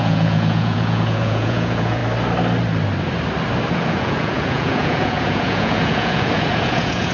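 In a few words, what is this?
jeep engine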